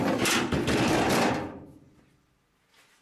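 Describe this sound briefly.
Steel pickup tailgate handled and turned over on a plywood workbench: a few knocks of sheet metal on wood.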